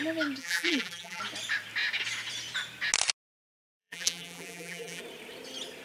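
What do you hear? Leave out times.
Outdoor ambience of wild birds calling.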